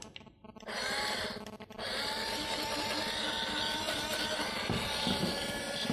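Small personal bottle blender grinding dry rolled oats into powder: a few clicks, a short first run of the motor about half a second in, then a steady run from about one and a half seconds in.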